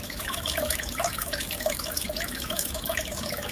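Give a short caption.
Water in a freshwater aquarium bubbling and trickling steadily, full of small drip-like pops, over a low hum.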